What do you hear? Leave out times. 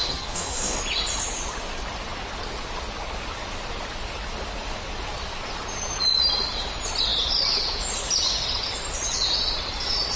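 Small birds chirping in short, high twittering calls that come in scattered clusters, over a steady background hiss.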